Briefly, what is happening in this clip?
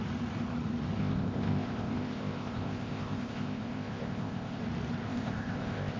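Fuji T-3 trainers taxiing past one after another, their six-cylinder Lycoming piston engines and propellers running at low taxi power: a steady drone holding one constant note.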